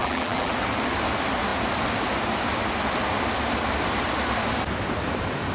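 Steady rush of flowing water from a forest stream, cutting in abruptly just after the start; about four and a half seconds in it becomes slightly quieter and less hissy.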